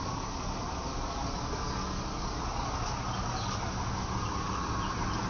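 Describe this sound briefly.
Steady outdoor background noise.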